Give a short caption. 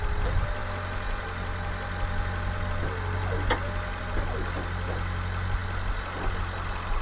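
Tow truck's engine idling steadily.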